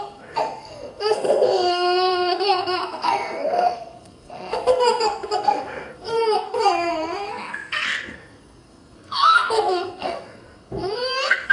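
A 13-month-old baby laughing hard in about five bouts of pulsing giggles, with short pauses between them.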